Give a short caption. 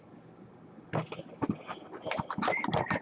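Trading cards, clear plastic card holders and a foil pack wrapper being handled and torn open.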